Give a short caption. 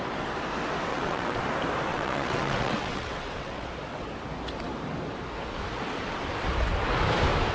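Sea waves washing onto a beach, the surf swelling and fading, with wind buffeting the microphone.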